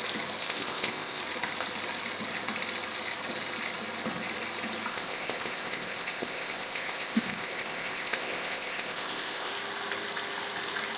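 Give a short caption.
Filtered wine pouring in a steady stream from a plate filter's outlet hose into a tub of foam: a continuous gushing splash of liquid.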